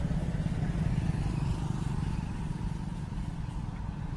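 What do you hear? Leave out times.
Road traffic passing close by.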